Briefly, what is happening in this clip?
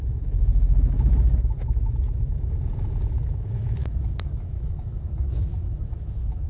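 Low rumble of a vehicle driving slowly through a ferry's vehicle deck and down its ramp, heard from inside the vehicle, with a few sharp knocks along the way.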